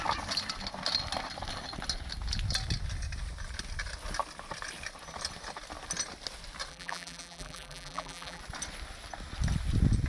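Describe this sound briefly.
Harnessed horse walking on grass while being ground-driven: irregular hoof steps and the small clicks and rattles of harness and dragging hitch gear.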